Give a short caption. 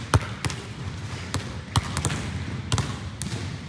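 Basketballs bouncing on a hard gym floor as players dribble and shoot, with irregular thuds throughout. A few short high squeaks are heard now and then.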